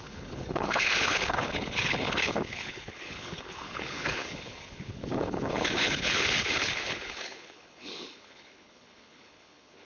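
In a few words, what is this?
skis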